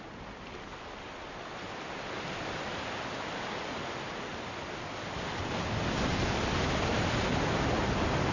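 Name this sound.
ocean waves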